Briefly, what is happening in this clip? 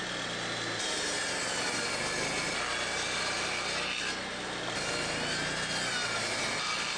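Electric power saws cutting wooden boards.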